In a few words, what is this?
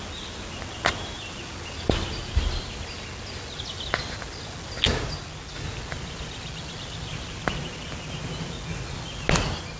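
clicks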